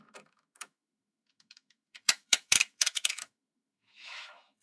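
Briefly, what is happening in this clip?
Small magnetic balls clicking and snapping together as they are handled: scattered sharp clicks.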